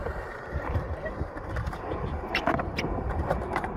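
Skateboard wheels rolling on concrete, with several sharp clacks of the board in the second half as a trick is tried.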